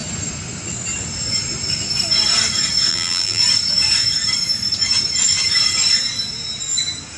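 Pakistan Railways passenger train running along the track, heard from aboard: a steady rumble of the wheels on the rails with thin, high-pitched wheel squeal above it, louder through the middle and easing near the end.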